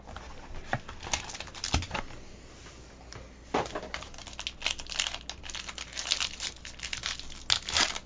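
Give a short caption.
Plastic and foil wrapping of a sealed trading-card box and pack crinkling and tearing as they are opened by hand, in irregular crackles.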